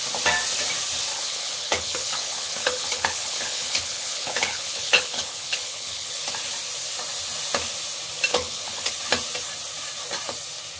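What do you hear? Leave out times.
Thinly sliced onions sizzling steadily in hot oil in a pressure cooker, just added and being stirred, with a spoon scraping and clicking irregularly against the pot.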